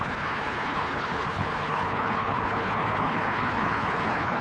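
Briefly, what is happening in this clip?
Jet engines of an Airbus A321 freighter at taxi power: a steady rushing noise with a faint steady whine underneath.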